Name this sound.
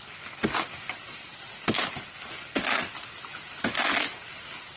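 machete chopping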